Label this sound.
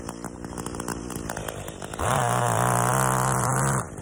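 tiller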